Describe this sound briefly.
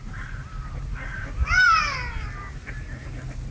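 Mallard ducks quacking in short repeated calls.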